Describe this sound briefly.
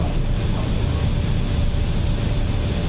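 Cabin noise of an electric shuttle bus driving along: a steady low rumble from the road and running gear, with a faint constant tone.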